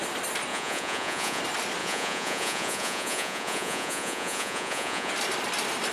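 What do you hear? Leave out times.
A VIA Rail passenger train's baggage car and LRC coaches rolling slowly past over station switches and track joints: steady wheel noise with clusters of clickety-clack.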